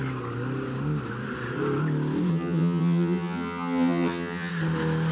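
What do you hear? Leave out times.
Honda Civic hatchback race car's four-cylinder engine revving hard, its pitch climbing and dropping again and again through gear changes and lifts for corners, with tyre squeal as it slides through the bends.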